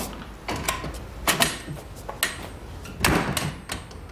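A wooden door being opened and shut, heard as a handful of knocks and clicks about a second apart, with the fullest thump about three seconds in.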